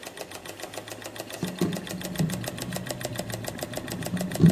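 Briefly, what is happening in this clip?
Small model Stirling (hot-air) engine running steadily, its pistons and linkage making a rapid, even ticking clatter.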